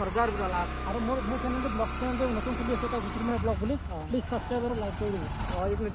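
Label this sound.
vehicle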